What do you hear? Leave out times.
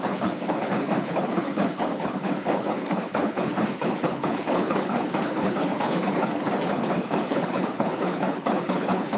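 Three-stamp mill running, its stamps dropping in the mortar box to crush ore in a steady, rapid clatter of heavy impacts.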